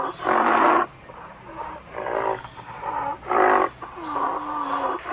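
An animal calling over and over: short pitched cries about one a second, with a longer, drawn-out call near the end.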